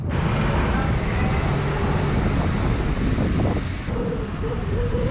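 Wind rushing over the action camera's microphone while riding a bicycle, with tyre and road noise. A steady mid-pitched hum joins for the last two seconds.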